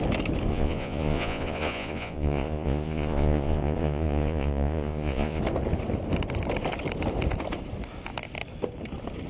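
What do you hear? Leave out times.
Downhill mountain bike descending a rough dirt trail: continuous tyre noise over dirt and leaves, with frame and suspension rattling and knocking over rocks and roots.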